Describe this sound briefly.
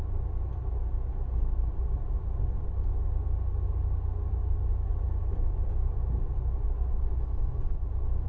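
JR 383 series electric train running, heard from inside its front car as it rolls through the station points.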